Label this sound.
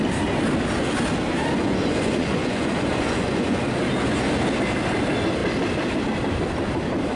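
freight train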